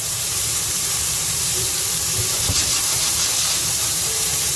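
Vegetables stir-frying over high heat in a nonstick frying pan: a steady sizzling hiss, with a few soft strokes of a silicone spatula about two and a half to three and a half seconds in.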